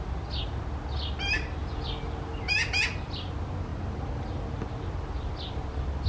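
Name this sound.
magpie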